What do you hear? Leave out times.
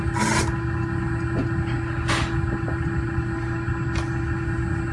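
Servo motors of a 5-degree-of-freedom DAGU robot arm whining in short bursts as the arm moves.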